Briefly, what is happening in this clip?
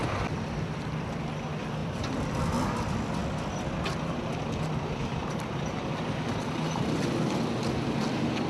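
Steady road-vehicle noise: engines running with a low hum and a haze of traffic sound.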